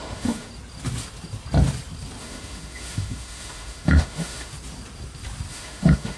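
Pigs, a sow with piglets, giving a few short, scattered grunts while rooting in straw.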